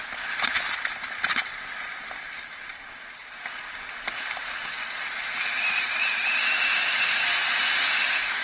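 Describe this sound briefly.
Mountain bike rolling downhill on a paved road: steady tyre and wind hiss.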